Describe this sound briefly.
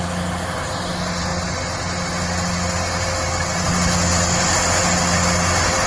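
Kubota DC-108X combine harvester running steadily under load while it cuts and threshes rice: a diesel engine hum with the rush of the threshing and cutting gear.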